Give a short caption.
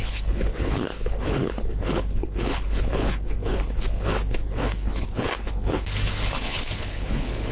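Close-miked crunching and chewing of powdery shaved ice, with a metal spoon scraping through it. It is a dense run of crisp, crackly crunches over a steady low electrical hum.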